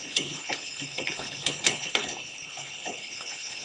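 Irregular light metallic clicks and taps from a steel bowl of melting soap-base cubes, handled and stirred as it sits in a pot of water over a gas burner in a double boiler.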